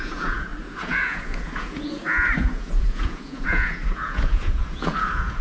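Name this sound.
bird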